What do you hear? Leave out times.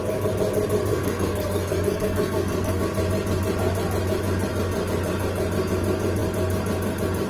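Belt-driven piston air compressor running steadily: the electric motor and pump head keep up a fast, even pulsing beat from the pump strokes.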